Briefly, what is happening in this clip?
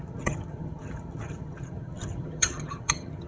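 Metal spoon stirring a wet egg-and-vegetable stuffing in a glass bowl: soft squelching with irregular sharp clicks of the spoon against the glass.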